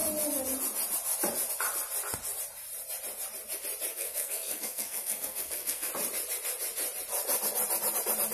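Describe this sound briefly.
Brushes scrubbing sneakers with soapy water: fast, continuous rasping strokes of bristles on shoe fabric and rubber.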